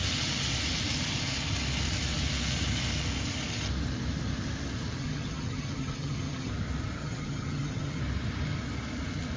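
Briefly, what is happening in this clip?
Beaten egg and diced chicken and vegetables sizzling in a frying pan over a steady low rumble.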